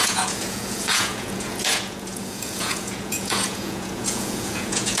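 Two metal forks shredding pressure-cooked chuck roast in a stainless steel pan, the tines clinking and scraping against the pan in about five sharp clicks at irregular intervals.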